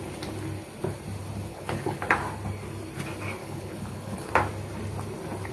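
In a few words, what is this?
stirring pan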